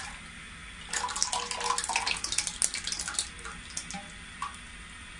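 Melted ghee poured from a steel container into a non-stick karahi: a short splash, then a denser run of splashing and gurgling as the container is tipped over, thinning to a few scattered drips as it empties.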